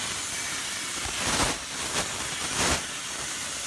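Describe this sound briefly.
CNC plasma cutter's torch (100 A plasma source) cutting sheet metal.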